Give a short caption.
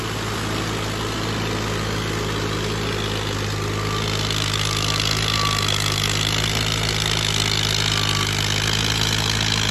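Massey Ferguson 240's three-cylinder diesel engine running steadily under load as the tractor pulls a cultivator through a flooded field.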